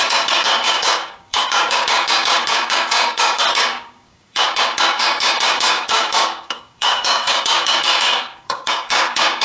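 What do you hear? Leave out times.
Metal-shaping hammer striking a thin aluminium motorcycle fender held over a steel dolly in a vise, planishing the corners down.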